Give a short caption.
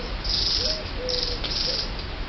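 Fox cubs moving through dry leaf litter in night woodland.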